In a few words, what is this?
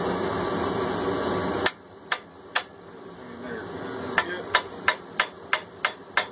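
hammer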